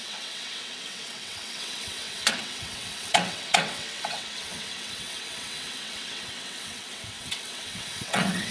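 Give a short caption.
Steam hissing steadily from a 762 mm gauge C2 class 0-8-0 steam locomotive standing still, with several sharp metallic clanks.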